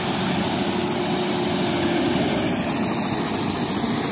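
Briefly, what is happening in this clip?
Helicopter running on the ground close by: a loud, steady engine-and-rotor noise with a thin high whine over it.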